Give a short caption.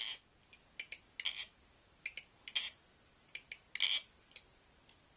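Balisong (butterfly knife) being snapped in repeated ice pick tests.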